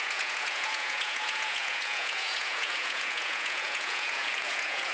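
Audience applause: many people clapping steadily without a break.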